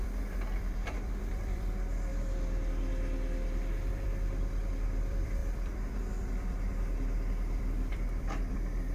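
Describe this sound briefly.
JCB JS140 tracked excavator's diesel engine running steadily as the machine digs, with a few sharp knocks as the bucket bites into and lifts the soil.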